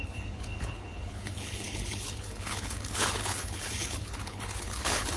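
Plastic shopping trolley rolling along a supermarket floor, its wheels rumbling and its basket rattling, heard up close through a phone mounted on the trolley. Two sharper knocks come about midway and near the end.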